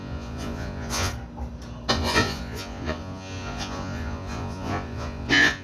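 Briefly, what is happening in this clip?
Metal spoon clinking and scraping against a ceramic plate of rice: several short, sharp clinks.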